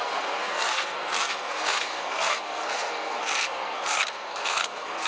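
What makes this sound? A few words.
concrete scraping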